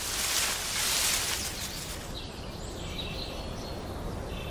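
Outdoor nature ambience: a soft rush like wind in foliage that swells twice, then faint high bird chirps in the second half.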